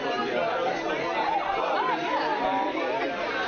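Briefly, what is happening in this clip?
Crowd chatter: many people talking at once, with overlapping voices and no single one standing out.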